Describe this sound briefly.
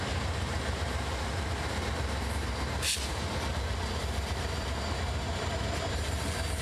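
Freight train passing close by: Norfolk Southern diesel locomotives and their steel wheels rumbling steadily on the rails.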